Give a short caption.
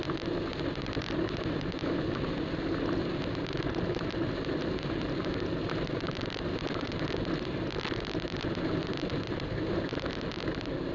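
Wind rushing over the microphone of a moving camera, with constant rattling and knocking from its mount as it travels over a bumpy road. The knocks come in clusters.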